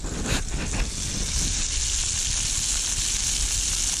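Sausages sizzling in a small frying pan on a portable gas camping stove, a steady hiss over a low rumble. A few light clatters of the pan or utensils come in the first second.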